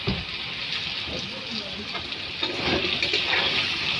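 Potato and pointed gourd pieces sizzling with spices in a kadai. A spatula stirs and scrapes them against the pan, louder from about halfway.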